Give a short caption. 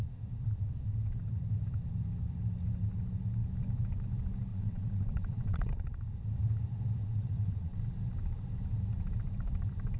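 Steady low rumble of a car's engine and tyres at highway speed, heard from inside the cabin.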